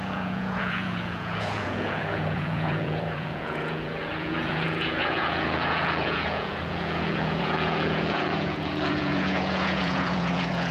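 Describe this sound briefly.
Propeller-driven fighter's Rolls-Royce Merlin V12 piston engine running at display power on a low pass, a steady throaty drone.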